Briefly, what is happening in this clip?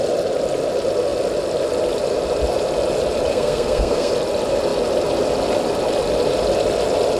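Battered pork pieces deep-frying in a wok of hot oil, a steady bubbling sizzle over the steady rush of the wok's gas burner.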